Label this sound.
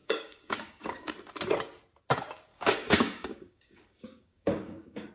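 tin case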